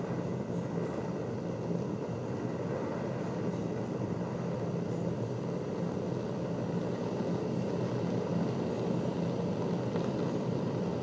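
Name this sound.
blowtorch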